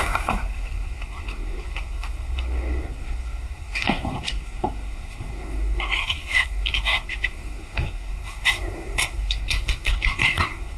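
Light knocks and scrapes of a wooden coffee grinder drawer against a paper-lined pour-over dripper, tipping out the last ground coffee. A few single clicks, then a quick run of taps near the end.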